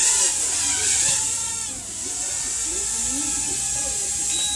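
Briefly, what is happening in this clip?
Overmax X-Bee Drone 1.0 mini quadcopter in flight, its small motors and propellers buzzing with a pitch that wavers up and down as it manoeuvres.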